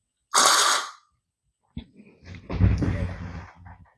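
A short sharp hiss about half a second in, then a click and a second or so of rustling and knocking as the stainless steel oil-extraction syringe and its silicone tube are lifted out of the RC excavator.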